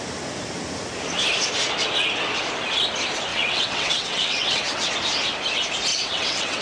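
A flock of caged budgerigars chattering: a dense, continuous mass of rapid high chirps and warbles that comes in strongly about one and a half seconds in, over a steady hiss.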